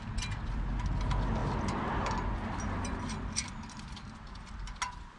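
A passing car, its engine and tyre noise swelling and then fading away over a few seconds. Over it, small sharp metallic clicks as brake pad retaining clips are pushed onto the caliper carrier.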